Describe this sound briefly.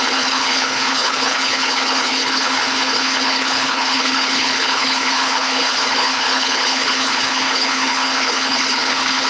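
Metal lathe turning a bar while the tool takes a roughing cut along it: a steady machine hum with a high whine above it.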